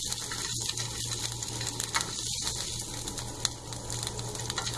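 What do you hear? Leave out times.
Paneer cubes sizzling in shallow hot oil in a nonstick pan on high heat, with light scrapes and taps of a spatula as the cubes are lifted out.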